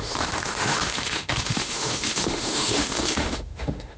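Diamond painting kit packaging crinkling and rustling as it is handled and unpacked by hand, in a run of irregular rustles that dies down about three and a half seconds in.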